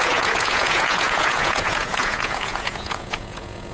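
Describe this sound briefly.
A crowd applauding.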